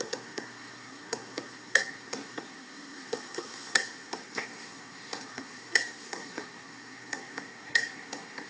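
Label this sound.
tapping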